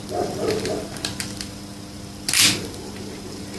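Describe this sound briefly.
Scattered sharp clicks and small snaps of wire-stripping pliers and wires being handled at an ATV's battery and relay box.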